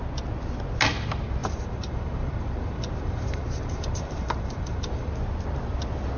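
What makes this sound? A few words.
clock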